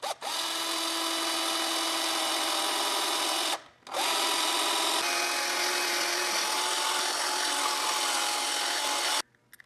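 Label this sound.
power drill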